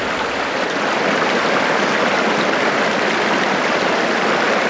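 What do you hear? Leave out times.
Mountain creek water rushing and trickling over logs and small cascades, a steady even sound.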